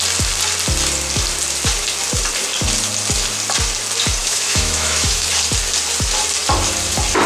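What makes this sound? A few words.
frying food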